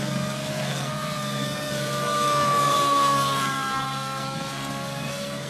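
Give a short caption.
Align T-Rex 700 radio-controlled helicopter flying passes.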